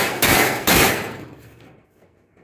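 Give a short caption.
Hammer blows on a 1.5 mm zinc-coated steel sheet, each with a short metallic ring.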